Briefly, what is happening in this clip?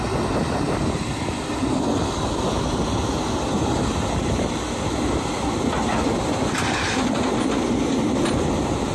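New Holland CR Revelation Twin Rotor combine's diesel engine running steadily.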